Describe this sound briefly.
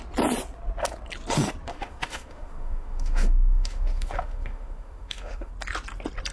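Close-miked eating: wide flat noodles slurped from chopsticks and chewed, in irregular strokes with some longer slurps, over a steady low hum.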